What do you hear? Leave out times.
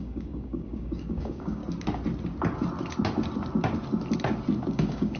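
Footsteps going down wooden stairs.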